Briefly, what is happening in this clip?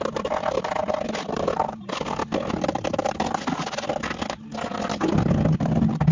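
Shop vacuum running with a steady hum as its hose sucks up loose rust flakes from a van's floor pan.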